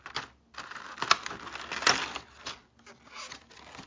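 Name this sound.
plastic packaging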